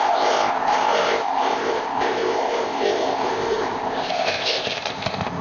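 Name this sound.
car engine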